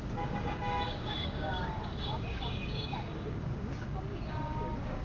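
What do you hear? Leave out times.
Dense motorbike and car traffic at a city roundabout: a steady engine rumble.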